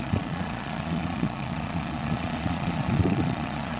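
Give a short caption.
An engine idling steadily, with irregular low thumps over it.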